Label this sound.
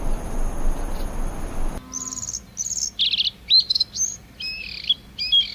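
songbird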